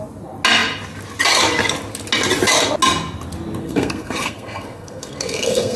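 Metal ladle scraping and knocking against the inside of a pressure cooker pot while stirring mutton chops in their broth. There is a sharp clank about half a second in, then a run of scraping strokes and a few softer ones near the end.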